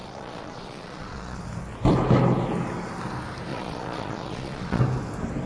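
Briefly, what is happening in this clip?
Heavy rain and thunder fading in from silence.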